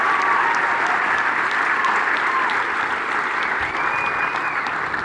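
Audience applauding in a large hall, the applause beginning to die down near the end.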